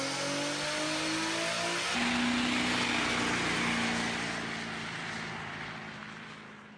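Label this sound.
pickup truck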